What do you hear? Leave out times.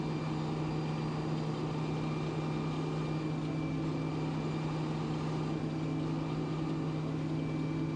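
Circular sawmill running steadily on its engine, a constant drone with overtones.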